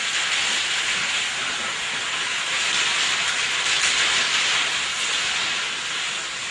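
Toilet paper unspooling off spinning rolls and pouring off a table edge onto a pile on the floor: a steady, papery rustling hiss that swells slightly now and then.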